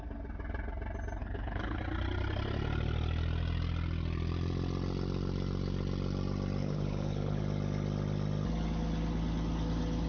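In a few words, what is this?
boat engine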